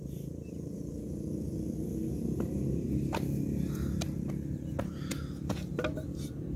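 A steady low engine drone that slowly grows louder, with a few sharp taps and knocks from the brick mould and wet clay being handled. Near the end a much louder engine drone cuts in suddenly.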